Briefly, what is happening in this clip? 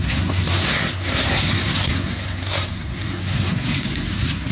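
Dry leaf litter and twigs rustling and crackling with scattered sharp snaps, as someone moves and searches through forest-floor leaves.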